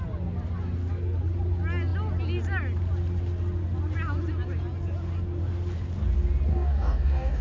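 Boat engine running with a steady low drone and a few held tones above it, rising a little in level about five and a half seconds in, with scattered voices of people talking behind it.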